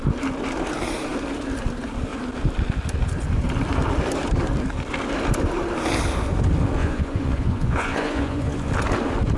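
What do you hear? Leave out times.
Mountain bike riding over a dirt trail: tyres rumbling on the ground and the bike jolting over bumps in many dull thumps, with wind buffeting the camera microphone.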